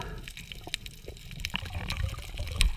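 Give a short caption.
Underwater water noise heard through a camera housing: low swelling rushes and gurgles of water moving past, with a few sharp clicks or knocks along the way.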